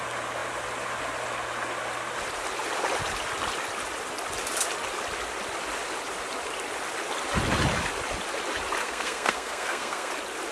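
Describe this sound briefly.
Water of a shallow stream running steadily.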